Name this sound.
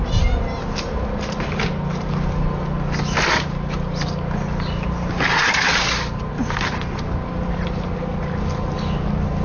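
cat, plastic tray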